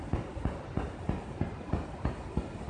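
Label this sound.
clicking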